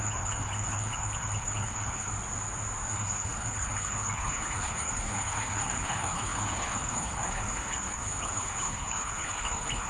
Soundscapes > Urban
AMBSubn-Summer Dawn in the Trailer Park, birds, crickets, nearby highway traffic, 530AM QCF Fairhope Alabama Zoom F3 with LCT 440 Pure
Dawn in the trailer park, Fairhope, Alabama. Birdsong, crickets, passing traffic on Highway 98. Summer morning. 5:30AM
crickets, dawn, birds, morning, birdsong, summer, field-recording, traffic, highway